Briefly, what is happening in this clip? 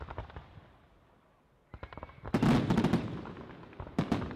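Aerial fireworks display: after a brief quiet moment, loud volleys of rapid bangs and crackles.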